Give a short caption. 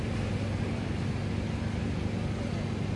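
Road traffic: a steady low engine hum.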